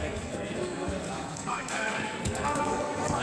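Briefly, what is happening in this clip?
Wrestlers' feet and bodies thudding on the mat as they grapple into a takedown, several short knocks.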